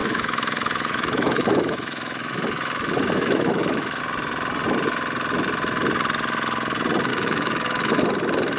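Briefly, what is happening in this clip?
Single-cylinder diesel engines of Kubota RT140 walk-behind power tillers running under load, with a steady pulsing beat, as the tillers struggle to pull a loaded trailer through mud.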